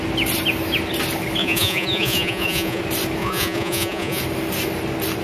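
Hand trigger spray bottle squeezed over and over, misting liquid fertilizer in short hisses about three times a second. Short high chirps and a steady low hum sit underneath.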